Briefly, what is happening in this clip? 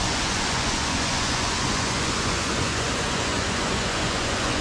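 Waterfall water rushing in a steady, even hiss.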